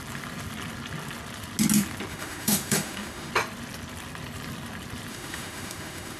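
Sweet potato pieces simmering in water in a steel pan, a faint steady bubbling hiss, broken by four short knocks and clinks between about one and a half and three and a half seconds in as grated jaggery is tipped in from a bowl.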